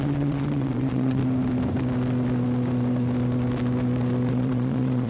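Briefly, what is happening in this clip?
Kawasaki ZZR1400's inline-four engine running at steady mid revs at road speed, heard from the rider's seat over rushing wind, its pitch rising and falling gently with the throttle.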